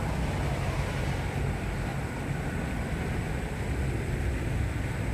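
A motor running steadily: a low, even rumble with a hiss over it.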